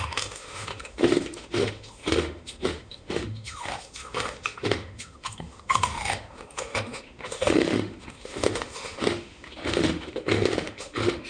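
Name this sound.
ice chewing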